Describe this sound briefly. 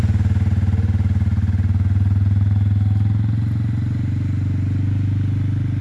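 Suzuki KingQuad 500 quad bike's single-cylinder four-stroke engine running as it is ridden.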